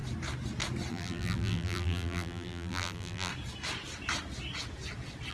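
A nail tool scraping fingernails in short repeated strokes, about three a second, over a low steady hum.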